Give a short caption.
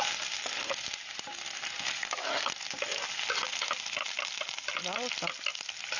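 Food frying in a pan on a camp gas stove: diced onion sizzling, with sharp clicks of a knife and spatula.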